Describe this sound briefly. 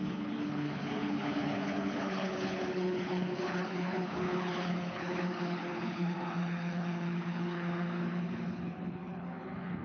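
Racing pickup trucks' engines running at full race pace as several trucks pass close by. Their overlapping notes keep rising and falling in pitch without a break.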